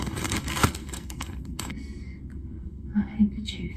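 Thin plastic packaging sleeve crinkling and rustling as a cloth handkerchief is pulled out of it, in a quick run of rustles over the first two seconds. A soft, whispered voice follows near the end.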